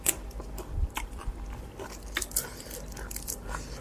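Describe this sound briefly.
Close-miked chewing and crunching: mouthfuls of raw shrimp salad and crisp raw vegetables being bitten and chewed.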